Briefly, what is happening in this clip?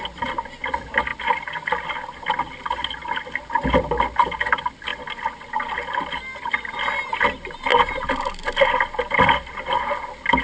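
Choppy water slapping and splashing against the hull of a small sailing dinghy under way, with irregular short knocks over a steady rush of water.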